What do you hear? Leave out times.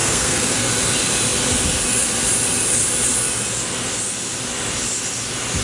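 Tormach 1100M CNC mill cutting aluminum with an end mill under mist coolant.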